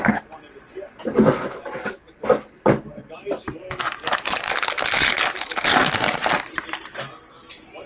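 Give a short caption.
Trading-card pack wrappers being torn open and crinkled by hand, in three main bursts of tearing and rustling with small clicks and handling noises between.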